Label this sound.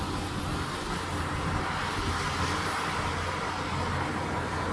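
bulldozer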